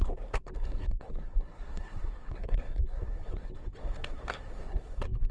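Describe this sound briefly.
Skateboard wheels rolling over smooth concrete, a steady low rumble broken by sharp clicks and clacks here and there.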